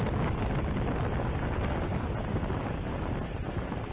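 Loud, steady rush of wind buffeting the microphone, mixed with road noise from a moving vehicle. No engine note or other distinct sound stands out.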